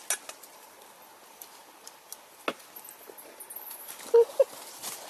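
Dry dead wood being pulled and broken by hand: scattered sharp cracks and knocks over rustling leaves and brush. Two short squeaks about four seconds in are the loudest sounds.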